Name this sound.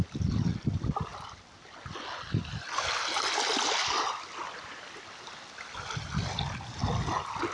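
water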